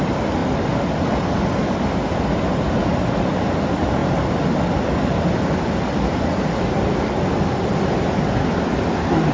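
Waterfall's steady rushing water noise, even and unbroken.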